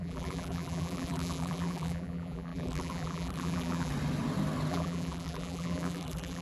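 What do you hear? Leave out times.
Several demolition derby cars' engines running and revving together.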